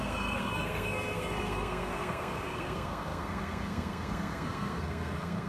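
Steady road traffic noise from passing vehicles, a continuous low rumble, with a faint high tone in the first couple of seconds.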